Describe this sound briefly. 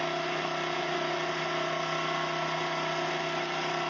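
Benchtop metal lathe running steadily, its motor and spinning chuck giving a steady whine while a cutting tool turns down a white plastic rod into bearing roller pins.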